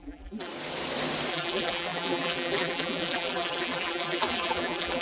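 Running water, turned on abruptly under half a second in, then pouring and splashing steadily.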